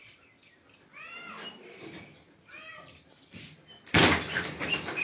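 A young German Shepherd whining in short, high, arching calls, three or four times, followed about four seconds in by a loud rattling clatter that lasts about a second.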